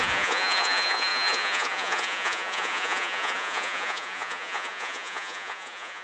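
Crowd applause, a dense patter of clapping that fades out steadily and dies away at the end.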